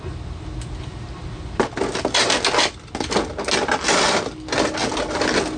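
Clear vacuum-formed plastic packaging tray being handled and squeezed by hand, crinkling and crackling in irregular bursts that start about a second in and are loudest in the middle.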